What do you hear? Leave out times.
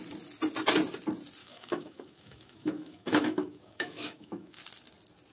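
Steel spatula scraping, stirring and tapping against a black iron pan while turning and scooping a potato and tomato filling, with light sizzling of oil.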